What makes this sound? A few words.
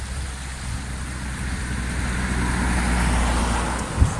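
car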